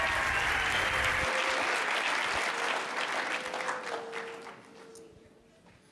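Audience applauding with some cheering, the applause dying away over about five seconds.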